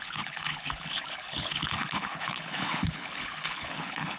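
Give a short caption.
Dry leaves and grass crackling and rustling as a gloved hand stuffs them into the gaps between stones, with many small irregular crackles and the odd scrape of leaf litter on rock.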